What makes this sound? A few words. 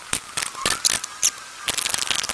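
chain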